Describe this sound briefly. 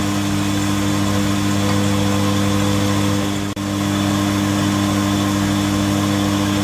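Milling machine's electric motor and spindle running with a steady hum while a centre drill is fed into a cast iron axlebox block.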